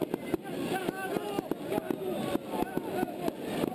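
A rapid, irregular string of firecrackers banging, about four or five cracks a second, over a crowd's shouting voices.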